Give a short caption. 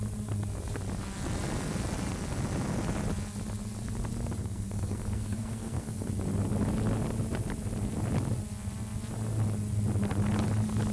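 Walkera QR X350 quadcopter's electric motors and propellers running steadily as it flies.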